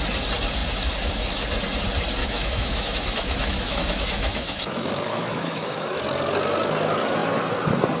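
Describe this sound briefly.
Tractor-pull engine running hard at full throttle, a loud steady noise.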